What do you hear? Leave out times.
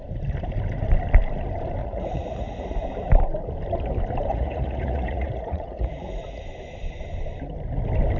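Scuba diver breathing through a demand regulator underwater: a hiss on each inhale alternates with the bubbling of exhaled air leaving the exhaust valve, in a slow repeating cycle.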